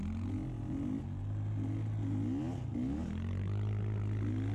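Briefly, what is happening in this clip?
Engines of a Beta 300RR two-stroke dirt bike and a TGB Blade 600 ATV working hard in deep snow, in several cuts. A higher engine note whose pitch wavers up and down as the revs rise and fall alternates with a lower, heavier engine note that glides up and down.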